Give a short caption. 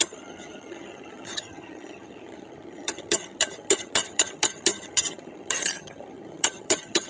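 A flux-coated stick electrode taps and clicks against rusty square steel tubing.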